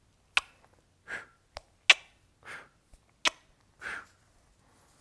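A man blowing kisses: sharp lip smacks, each followed by a short breathy puff of air, about three in all.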